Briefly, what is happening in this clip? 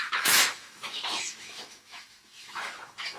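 Pen writing on a notebook page.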